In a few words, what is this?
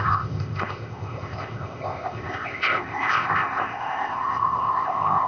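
voices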